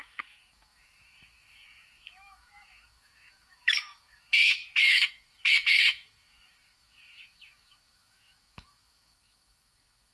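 Young male black francolin calling: a quick run of five loud notes about three and a half seconds in, one short note followed by two close pairs. Faint short chirps come before it.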